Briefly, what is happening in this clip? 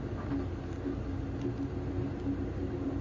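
Amtrak Coast Starlight passenger train running steadily along the track: a continuous low rumble of wheels on rail with a constant hum, and scattered light clicks and rattles.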